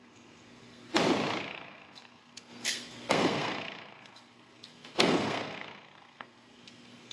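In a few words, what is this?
pistol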